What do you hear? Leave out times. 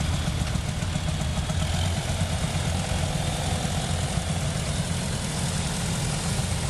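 Engines of vintage farm tractors running at low speed as a line of them drives slowly past one after another, a steady low rumble throughout.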